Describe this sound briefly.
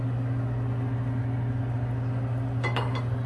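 A ladle stirring soup in a large pan and knocking against it.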